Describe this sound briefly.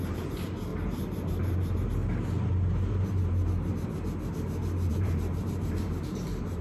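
Colored pencil shading on paper: a continuous scratchy rubbing of quick strokes as the lead is worked over the page, over a steady low hum.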